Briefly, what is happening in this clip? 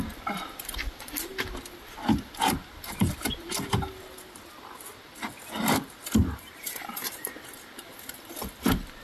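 Scattered faint knocks and taps at irregular intervals, with some light rubbing between them.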